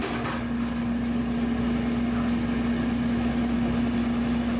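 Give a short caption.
Heil FL front-loader garbage truck's diesel engine held at high revs to drive the hydraulics as the arms dump a container into the hopper.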